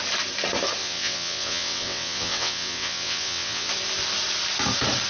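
Chopped shallots and garlic sizzling steadily in a little oil in a wok as sliced mushrooms are tipped in from a plastic bowl. A few light knocks come near the start, about half a second in, and near the end.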